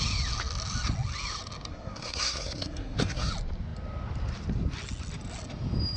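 Spinning reel being cranked to bring in a freshly hooked fish, with a few sharp clicks about two and a half seconds in, over a steady low rumble.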